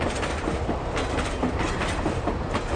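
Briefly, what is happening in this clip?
Train passing close by.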